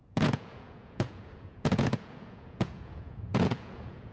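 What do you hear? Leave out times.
Daytime aerial firework shells bursting in the sky.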